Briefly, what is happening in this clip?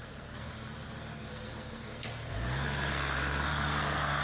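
The engine of a Toyota Land Cruiser 80-series 4x4 runs low and steady as it crawls over rough ground.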